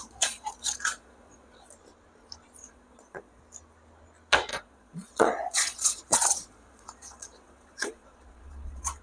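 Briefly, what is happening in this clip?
Pani puri being eaten: crisp puri shells crunching and being chewed in quick, irregular crackles.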